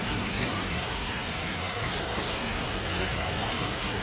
Berlin Dresdener Str, Waldemarstr. - starlings on construction cranes
starlings on construction cranes. a bunch of new appartment houses have been built here recently. former berlin wall area, they call it now engelshöfe.
Berlin, Deutschland